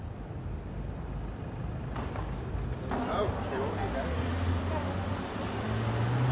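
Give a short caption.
City street traffic: a vehicle's engine rising steadily in pitch as it drives past, over a constant street hum, with people's voices.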